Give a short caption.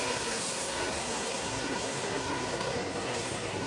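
Freight train of covered hopper wagons rolling past close by.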